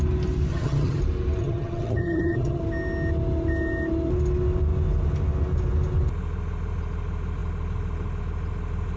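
Snow groomer's engine running steadily, heard from inside its cab. Three short beeps sound about two and a half seconds in. About two-thirds of the way through, the running sound turns lower and plainer.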